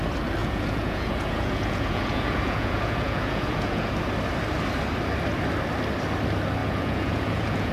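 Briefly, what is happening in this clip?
Police launch's inboard engine running steadily as a low hum, growing a little louder as the boat comes closer, over a hiss of wind and water.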